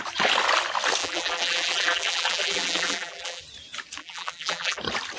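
Water splashing and sloshing as clothes are washed by hand, in irregular bursts for about three seconds, then quieter, with a couple of sharp knocks near the end.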